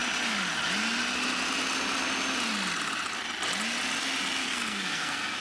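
Countertop food processor motor whirring as it pulses a chunky chickpea, carrot and red pepper mixture. Its pitch swells and sinks with each pulse, and it cuts off at the end.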